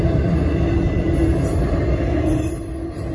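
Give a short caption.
CSX intermodal freight train's double-stack container cars rolling past, a steady rumble of steel wheels on rail.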